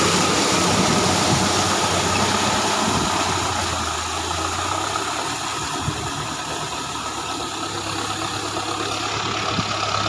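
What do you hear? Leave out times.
Mahindra Arjun Novo 4WD tractor's diesel engine running steadily while it pulls a rotavator through wet paddy mud.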